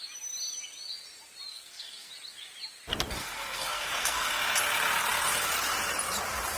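Birds chirping over quiet ambience; about three seconds in, loud street traffic noise with a car engine rumbling cuts in abruptly.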